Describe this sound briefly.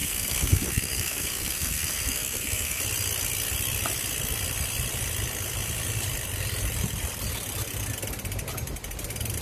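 Bicycle rear freewheel ticking steadily as the bike is wheeled along, over a steady low rumble.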